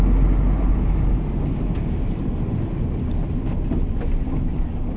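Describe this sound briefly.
Truck engine and road noise heard from inside the cab while driving: a steady low rumble.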